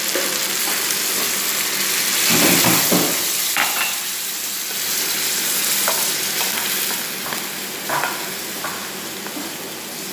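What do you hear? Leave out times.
Chicken sizzling in a frying pan just after a cup of water has gone in. The hiss fades as the liquid heats. A spoon scrapes and knocks against the pan a handful of times during the stirring.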